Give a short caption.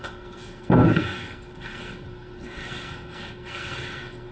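MDF panels being fastened and fitted into a box frame: a run of short, sharp clicks and knocks.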